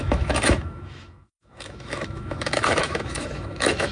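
Plastic blister packaging being handled and opened, its corner stickers peeled free: crinkling, rustling and sharp plastic clicks. The sound cuts out completely for a moment about one and a half seconds in.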